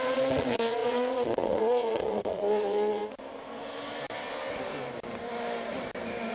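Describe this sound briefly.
Peugeot 207 S2000 rally car's naturally aspirated four-cylinder engine at full throttle, the pitch climbing and dropping again and again through gear changes.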